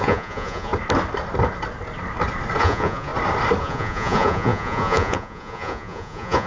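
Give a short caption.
Old roof shingles being scraped and pried off the roof deck with a long-handled tool: ongoing scraping and tearing with irregular sharp clacks and knocks.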